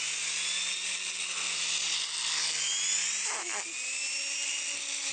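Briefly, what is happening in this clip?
Sbabam Tornado blow-powered toy cars being blown into through their turbo: a steady rush of breath with a whirring whine that rises in pitch several times as the turbines spin up.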